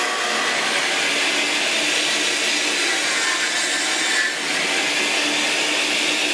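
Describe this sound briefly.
Table saw and the shop vac drawing dust from it running together, a loud steady whine while a plywood panel is cut.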